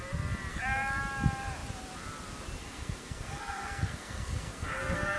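A flock of sheep bleating, about five calls, the longest about half a second in and several overlapping near the end, over a low irregular rumble.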